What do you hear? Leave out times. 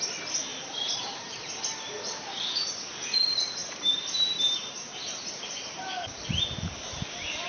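Small birds chirping and twittering, many short, high chirps overlapping throughout over a faint outdoor hiss.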